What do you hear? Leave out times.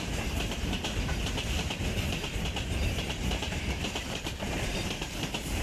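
Freight train wagons (tank cars, gondolas and hopper cars) rolling past close by: a steady rumble with wheels clattering over the rail joints.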